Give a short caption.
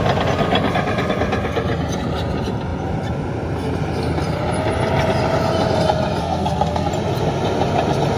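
Crawler bulldozer working dirt: its diesel engine runs steadily under load while the steel tracks clank and rattle.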